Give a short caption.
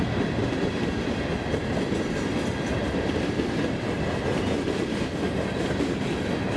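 Herzog ballast hopper cars rolling past, a steady loud noise of steel wheels running on the rails.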